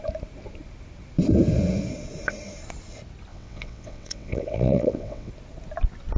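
Scuba diver's exhaled regulator bubbles rushing past an underwater camera in bursts: a long one about a second in with a sharp click partway through, then shorter ones later.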